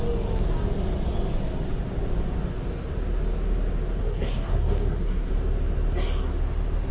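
Inside a New Flyer D40LF diesel city bus: the Cummins ISL9 engine and drivetrain give a steady low rumble with road noise. A whine falls in pitch near the start, and there are two short hisses, about four and a half and six seconds in.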